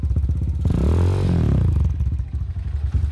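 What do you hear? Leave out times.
Honda GL100's single-cylinder four-stroke engine revved repeatedly through an aftermarket exhaust, the throttle opened and let drop back several times.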